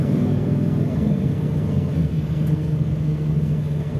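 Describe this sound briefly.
Interior ride noise of a LiAZ-5293 low-floor city bus under way.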